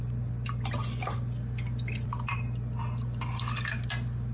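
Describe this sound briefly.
Chicken broth and vegetables ladled and poured into measuring cups over a stainless steel pot: irregular drips and splashes of liquid, with clinks of the glass and metal cups, over a steady low hum.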